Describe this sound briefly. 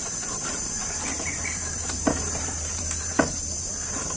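A steady, high-pitched insect chorus.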